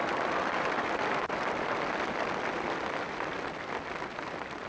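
A large crowd applauding, the clapping dying down toward the end.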